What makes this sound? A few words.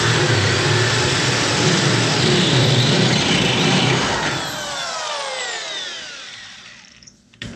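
drill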